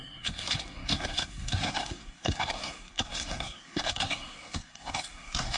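A pointed metal hand digger stabbing and scraping into hard, dry clumpy soil and dry cane stubble: repeated sharp chops and crunches, roughly two a second, digging out a metal-detector target.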